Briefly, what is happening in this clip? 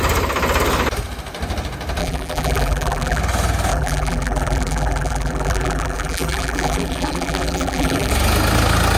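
Ford tractor's diesel engine running steadily while it works a rear blade, pushing soil into a pit.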